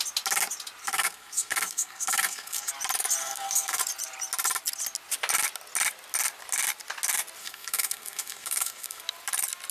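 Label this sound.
hand saw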